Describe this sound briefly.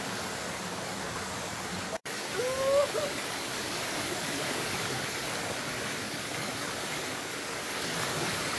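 Steady rushing of a stream's flowing water.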